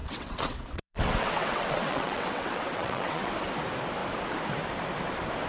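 A few footsteps for about a second, then a sudden break and a steady rush of flowing water.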